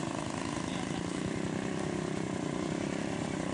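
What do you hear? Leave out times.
Small motorcycle engines running, the nearest one's rapid, even firing pulses loudest.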